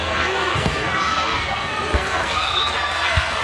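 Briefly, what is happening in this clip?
Overlapping chatter of many players and spectators in a volleyball hall, with about five irregular low thuds of volleyballs bouncing on the court floor.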